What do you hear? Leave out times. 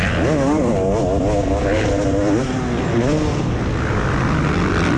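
A motocross bike's engine, heard from the rider's helmet camera, revving up hard and dropping back over and over as the rider accelerates, shifts and backs off through the corners.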